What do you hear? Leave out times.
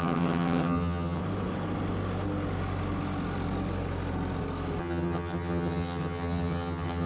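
Diesel tractor engine running steadily under work.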